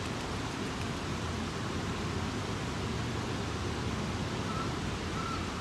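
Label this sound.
rushing noise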